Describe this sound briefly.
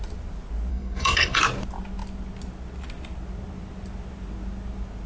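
Computer keyboard keys and mouse buttons clicking: three short runs of quick keystrokes, the first the loudest, with scattered single clicks between, over a faint steady hum.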